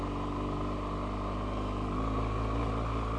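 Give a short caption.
BMW R1200GS flat-twin engine running steadily as the bike rides along.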